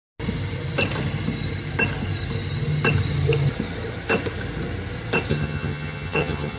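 Handheld spot welder firing on copper strip on a lithium-ion battery pack: a sharp snap about once a second, seven in all. The audio cuts out briefly at the start and again near the end.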